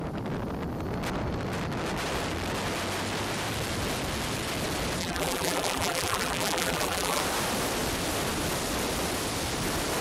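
Wind rushing over a phone microphone at an open window of a moving car: loud, steady rushing noise that covers everything else.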